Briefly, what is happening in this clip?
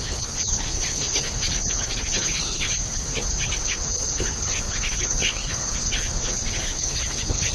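Insect chorus, a steady, unbroken high-pitched shrill, with scattered short chirps over it.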